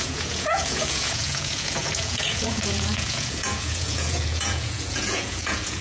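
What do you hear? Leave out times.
Oil sizzling steadily in a steel wok as sliced onions and garlic fry.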